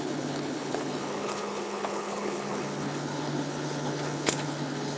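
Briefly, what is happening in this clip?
Clicks of a rocker arm and other metal parts being handled and set into the Yamaha Raptor 700R's open cylinder head.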